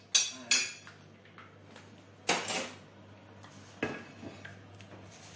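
Kitchen utensils and crockery clinking and clattering against plates and pans in a few separate knocks, the loudest a double clatter about two and a half seconds in, over a steady low hum.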